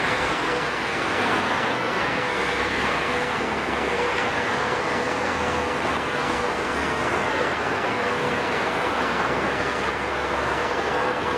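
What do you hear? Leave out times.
Caterpillar 374 hydraulic excavator's diesel engine and hydraulics running steadily as it lifts and swings a demolition jaw attachment, with a constant whine through the engine noise.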